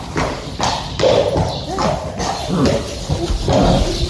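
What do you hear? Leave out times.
Friesian horses moving about in a stable: irregular hoof knocks and shuffling on the floor, with short horse sounds in between.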